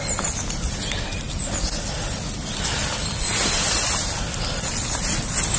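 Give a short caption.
Irregular rustling of a wet nylon carp sling being carried and handled on the bank and lowered into the water, with a few light clicks.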